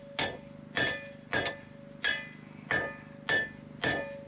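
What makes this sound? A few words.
hammer on anvil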